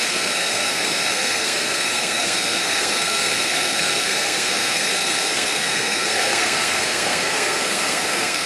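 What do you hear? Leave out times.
Lockheed Martin F-35's Pratt & Whitney F135 jet engine running steadily while the aircraft stands parked: an even rushing hiss with a steady high-pitched whine on top.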